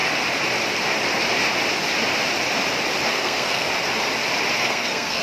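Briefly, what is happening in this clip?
Heavy rain pouring down onto a wet concrete yard and potted plants, a steady, dense hiss of drops splashing on the ground and puddles.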